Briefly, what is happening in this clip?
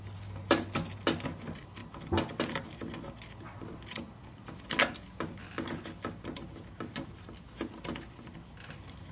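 Pick scraping caked crud off the metal body of a Norton Commando's horn: irregular scratches and short sharp scrapes, some louder than others.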